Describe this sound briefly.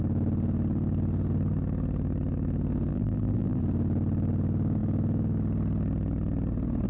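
Triumph Scrambler 1200 XC's 1200 cc parallel-twin engine running at low revs in slow traffic.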